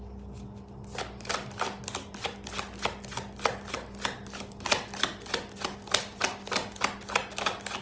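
Tarot deck being shuffled by hand, the cards tapping and slapping together in a steady rhythm of about three to four taps a second, starting about a second in.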